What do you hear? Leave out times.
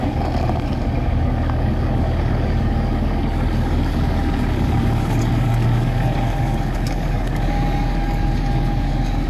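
Massey Ferguson 7495 tractor's six-cylinder diesel engine running steadily at low revs as the tractor drives slowly.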